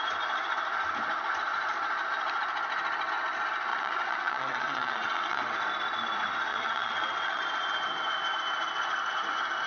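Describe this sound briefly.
Model Class 20 diesel locomotive running on a model railway.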